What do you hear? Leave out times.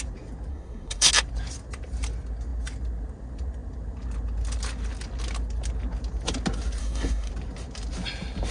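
Rustling, crinkling and scraping of black plastic trash bags being fitted over a car's windows.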